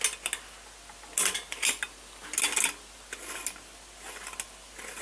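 Sharp metal clicks and clinks of a stainless steel V-band clamp being handled and worked by its single T-handle bolt on a filter housing head. The loudest come about one and a half and two seconds in, with fainter ones later.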